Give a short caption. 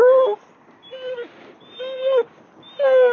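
Basset hound whining and howling in excitement.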